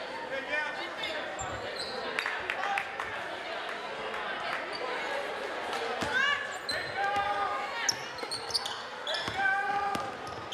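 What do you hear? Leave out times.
Basketball being dribbled and bounced on a hardwood gym floor during a game, over the steady voices of spectators and players, echoing in the large gym.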